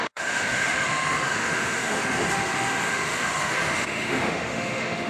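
Ferris wheel machinery running, a steady mechanical hum and rumble with faint steady tones, heard from the gondola. A short louder sound comes just before the sound drops out for a split second under half a second in.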